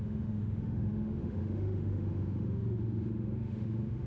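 Many motorcycles and motor scooters running together and pulling away in a dense stream of traffic, a steady mass of small engines.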